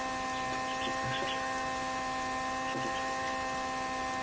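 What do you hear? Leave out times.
Steady hum from an egg incubator, with sharp taps scattered at irregular intervals and short faint cheeps from a newly hatched duckling bashing its beak against the edge of its brooder box.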